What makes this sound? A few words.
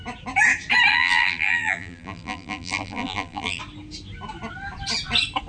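rooster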